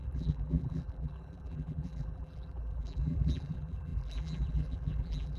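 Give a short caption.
Small birds chirping.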